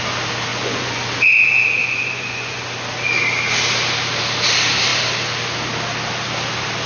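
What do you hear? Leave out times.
Steady hum and noise of an indoor roller hockey rink during play.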